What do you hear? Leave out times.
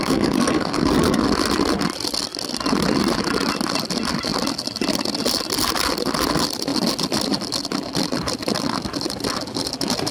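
Cyclo-cross bike clattering and rattling over rough grass and dirt, heard from a camera mounted on the bike: a constant irregular clatter of chain and frame shaking, with tyre noise on the ground.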